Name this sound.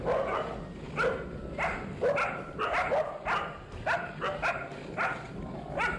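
dog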